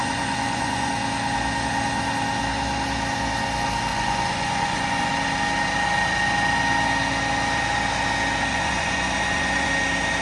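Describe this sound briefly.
Cat diesel engine of a Freightliner M2 running steadily, powering the hydraulics of a Stellar crane and Tireman tire manipulator as the boom moves.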